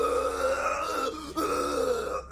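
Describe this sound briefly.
A man's voice making long, drawn-out vomiting and retching noises, in three long heaves broken by short pauses.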